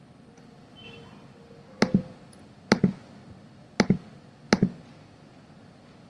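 Computer mouse button clicked four times, about a second apart, each click a quick press-and-release double tick.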